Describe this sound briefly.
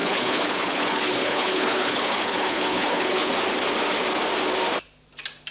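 Steady street noise, a dense hiss with a faint mechanical hum.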